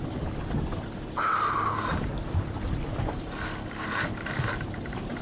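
Wind and choppy water around a small boat at sea, under a steady low hum. A brief falling squeal comes about a second in, and fainter squeaks follow later.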